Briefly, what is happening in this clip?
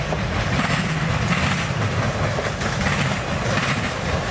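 Norfolk Southern freight train's cars rolling past.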